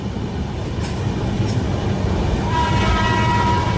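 Steady rumble of a moving passenger train heard from on board. A train horn sounds with a steady multi-tone note for the last second or so.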